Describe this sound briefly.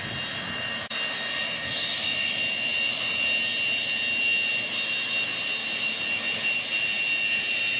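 A two-seat A-4 Skyhawk's Pratt & Whitney J52 turbojet running at taxi power as the jet rolls slowly along the apron.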